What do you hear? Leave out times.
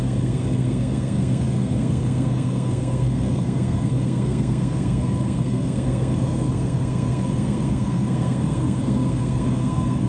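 Steady drone of a light propeller plane's engine and propeller heard from inside the cabin: a loud, unchanging low hum with a thin high whine above it.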